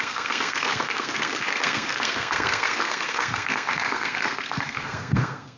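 A roomful of men applauding, the clapping dying away near the end. One dull thump about five seconds in is the loudest sound.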